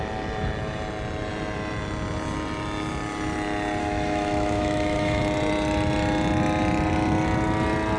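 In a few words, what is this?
model airplane engine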